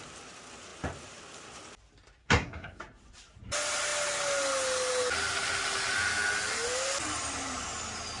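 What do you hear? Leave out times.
A handheld power tool working the steel driveshaft in two long loud runs, its pitch sagging and recovering as it bites.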